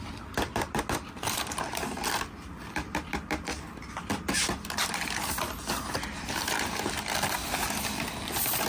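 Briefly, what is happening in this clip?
Hands tapping and handling a box.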